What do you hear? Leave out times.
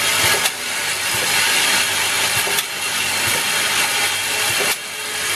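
Bottle packaging machinery running.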